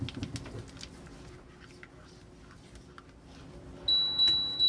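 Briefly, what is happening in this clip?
A silicone spatula stirring butter into melted sugar in a pot for caramel, scraping and lightly clinking against the pot.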